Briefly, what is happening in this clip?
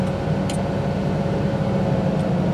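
Ford gasoline engine starting: it catches almost as soon as the key is turned.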